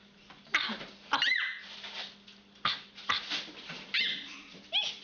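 Baby squealing and making breathy, excited noises with her fingers in her mouth: a few short high-pitched squeals that rise and fall, between huffing bursts.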